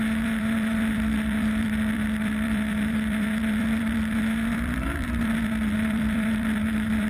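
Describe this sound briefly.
Yamaha Apex snowmobile's four-stroke four-cylinder engine running steadily at trail cruising speed, heard from the rider's seat. The engine note holds nearly level, rising a little a couple of times.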